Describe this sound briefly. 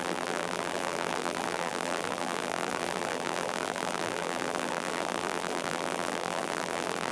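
Small waterfall cascading over boulders into a pool of a mountain headwater stream: a steady, loud rush of water.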